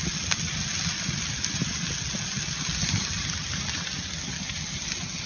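Beef burgers sizzling on a wire mesh grill over a wood campfire: a steady hiss with a few faint pops from the fire, over a low rumble.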